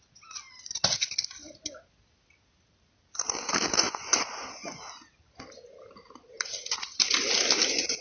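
Dry leaves, twigs and brush crunching and rustling underfoot, in irregular bursts of crackling.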